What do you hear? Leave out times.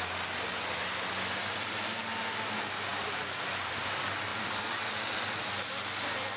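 Engines of several derby combine harvesters running steadily: a low, even engine drone with no sharp impacts.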